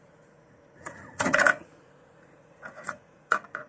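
3D-printed silk PLA part being pried off a PET-surfaced print bed: a loud burst of crackling clicks about one and a half seconds in as it comes free, then a few sharper plastic clicks near the end.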